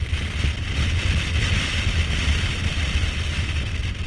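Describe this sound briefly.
Kawasaki Versys 1000's inline-four engine running steadily at cruising speed, a constant low rumble, with wind rushing over the microphone that swells and fades.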